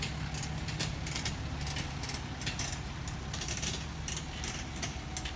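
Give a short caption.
Heavy-duty pickup truck engine running steadily at low speed as it tows a fifth-wheel travel trailer slowly past, with irregular light clicks and rattles over the low hum.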